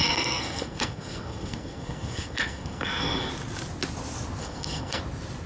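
Compression stockings being pulled up the legs by hand: two short rustles of stretched fabric and three sharp snaps.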